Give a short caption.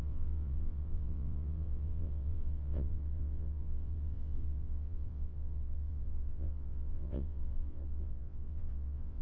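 A car driving on city streets: a steady low rumble of engine and tyres on the road, with a scattering of short sharp ticks.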